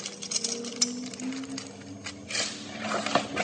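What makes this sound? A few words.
handling noise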